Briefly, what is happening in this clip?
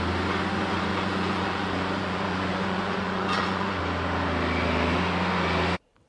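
A vehicle's engine running steadily as it drives on a dirt road, with a few rattles and a brief shift in pitch.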